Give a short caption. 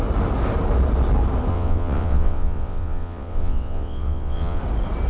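New York City Subway A train car running on the tracks, heard from inside the car: a loud, steady low rumble of wheels and car body.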